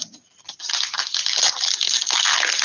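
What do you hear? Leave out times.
Foil wrapper of a Topps baseball card pack being torn open and crinkled by hand.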